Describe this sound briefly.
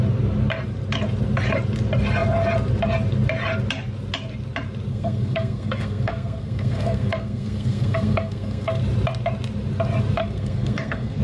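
Chopped garlic and shallots frying in hot oil in a nonstick pot, with many short crackles and spits, and a spatula stirring and scraping against the pan. A steady low hum runs underneath.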